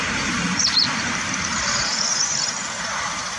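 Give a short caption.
Silence.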